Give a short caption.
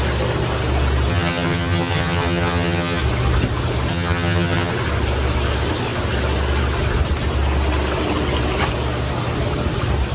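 Wind buffeting a phone's microphone.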